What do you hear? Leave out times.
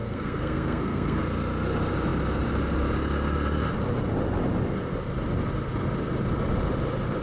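Motorcycle engine running under light throttle as it rides through town streets.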